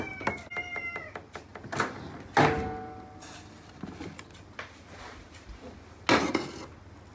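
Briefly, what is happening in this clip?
Sharp knocks and clatter from a metal loaf tin being handled and set into an oven, with a few short high-pitched tones in between.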